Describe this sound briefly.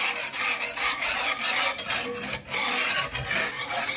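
Wire whisk scraping quickly around a cast-iron skillet, stirring thin chocolate gravy as it heats.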